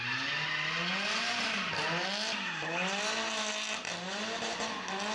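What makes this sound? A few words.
drift car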